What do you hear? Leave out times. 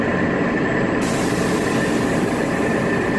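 Off-road dump truck's diesel engine running steadily, heard from inside the cab, with a steady high whine over the drone.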